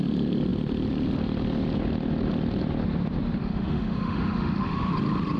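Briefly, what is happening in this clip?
Racing kart's small engine running hard under the driver's seat, its note rising and falling with the throttle through the corners.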